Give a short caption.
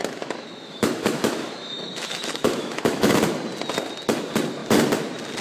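A continuous barrage of consumer fireworks.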